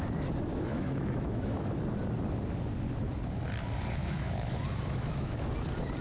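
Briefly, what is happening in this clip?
Stark Varg electric motocross bike ridden hard on a dirt track: a steady rush of wind over the helmet camera's microphone and tyres over loose dirt, with a faint whine from the electric motor that rises and falls with the throttle and no combustion engine note.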